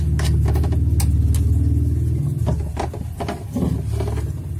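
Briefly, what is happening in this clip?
Metal spoon stirring and beating thick flour-and-margarine batter in a glass bowl, with frequent clicks and scrapes of the spoon against the glass.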